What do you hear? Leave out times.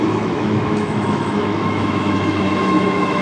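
ScotRail Class 385 electric multiple unit passing close by: a steady rumble of wheels on the rails.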